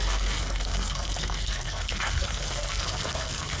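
Steady running, trickling water with a low rumble underneath.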